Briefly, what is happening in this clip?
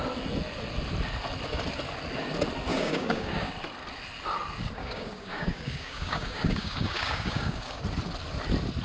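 Mountain bike ridden fast over a rough, muddy trail: steady wind noise on the microphone.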